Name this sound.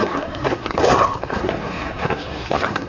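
footsteps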